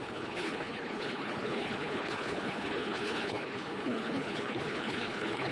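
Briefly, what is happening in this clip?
Box cutter slicing through the packing tape and cardboard flaps of a shipping box: scattered sharp clicks and short scrapes, over a steady hiss like a room fan.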